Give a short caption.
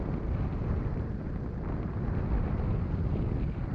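Steady low wind rumble buffeting the microphone of a camera carried on a moving electric unicycle.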